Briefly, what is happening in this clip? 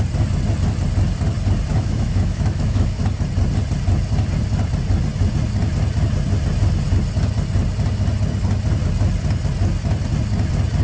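1993 Harley-Davidson FXR Super Glide's S&S 111-cubic-inch V-twin, breathing through a Supertrapp 2-into-1 exhaust, starts abruptly and runs loud.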